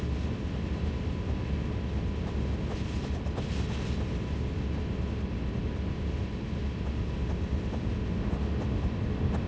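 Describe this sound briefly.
Steady car road noise heard from inside the cabin: engine and tyres running on a wet highway, a low even rumble with a faint steady tone above it.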